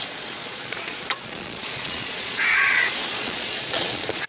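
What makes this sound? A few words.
crow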